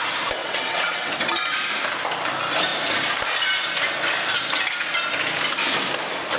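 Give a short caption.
Ceramic floor tiles cracking and clinking continuously as a ROLL-STRIPPER floor stripper's blade prises them off the floor. Broken shards clatter against one another.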